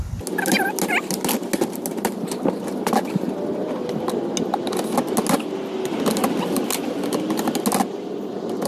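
White vinyl picket fence parts being snapped together by hand: an irregular string of sharp plastic clicks and taps as the pickets are pressed into the rails.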